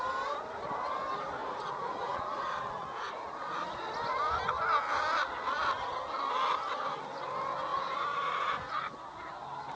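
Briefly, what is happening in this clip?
A large flock of brown laying hens calling all at once, many short overlapping calls running together into a steady chorus.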